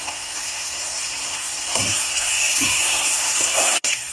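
Onion paste sizzling in hot oil in a frying pan, louder from about two seconds in as it is stirred with a spoon, with a few soft knocks of the spoon against the pan.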